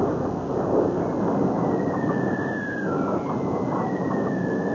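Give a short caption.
A steady, rough rumbling noise.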